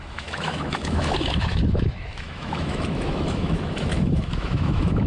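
Wind buffeting the microphone in a steady low rumble, with a few short knocks and rustles from the fishing rod and reel being handled, clustered around a second in and again near four seconds.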